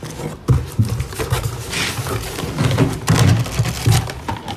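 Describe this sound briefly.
Cardboard box and packaging being handled and shifted: irregular rustling and crinkling with several sharp knocks.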